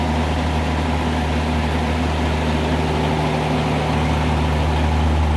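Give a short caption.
Arrow A54 natural gas engine running steadily and unloaded during its warm-up, at about 1500 rpm.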